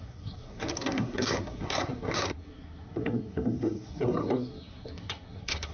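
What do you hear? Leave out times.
Hand socket ratchet clicking in about five short bursts as it tightens a 12 mm bolt holding a ditch-light bracket at the hood hinge.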